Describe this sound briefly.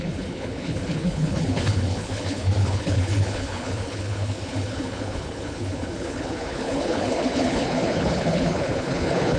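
Rhaetian Railway metre-gauge passenger train running, heard from a carriage window: a steady rumble of wheels on the rails.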